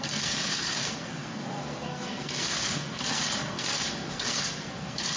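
Repeated short bursts of rattling and clattering as an Amur tiger yanks and tears at meat hung on a rope, several tugs a second apart.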